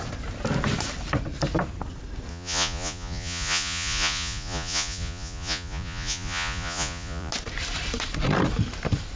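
Long wooden rolling pin rolling and knocking on a floured wooden board as thin dough is rolled up around it, with hands sliding and pressing on the dough: an irregular run of soft knocks, clicks and brushing sounds, a few heavier knocks about half a second in and near the end.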